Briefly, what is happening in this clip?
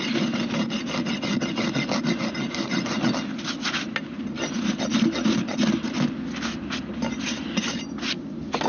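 Farrier's hoof rasp filing a horse's hoof: a steady run of scraping strokes with a few short pauses.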